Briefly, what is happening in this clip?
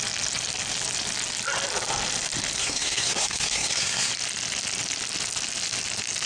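Chicken sizzling on a hot griddle over a wood fire, pressed flat under an iron skillet.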